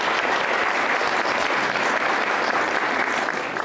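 Audience applauding: dense, steady clapping that begins to die down at the very end.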